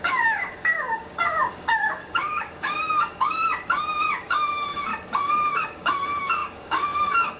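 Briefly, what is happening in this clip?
A small dog whining.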